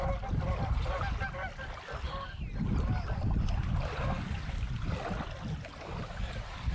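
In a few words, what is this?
goose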